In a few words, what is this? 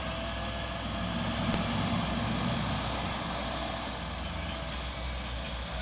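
construction machinery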